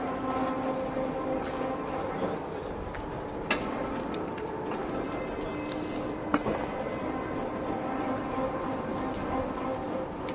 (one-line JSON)
{"title": "Prague, Letna Park, the Metronome", "date": "2010-11-05 14:03:00", "description": "The Metronome in Letna Park is a topsy-turvy pendulum, enthroned over and giving a pace to the city. When in this place they started blowing up a large row of soviet leader statues, one at a time, the free space was quickly seized by skateboarding youth. And the Metronome goes swinging on and on.", "latitude": "50.09", "longitude": "14.42", "altitude": "230", "timezone": "Europe/Prague"}